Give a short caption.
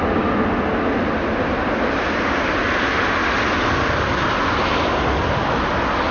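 Jet airliner passing low overhead.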